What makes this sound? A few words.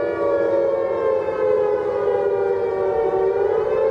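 siren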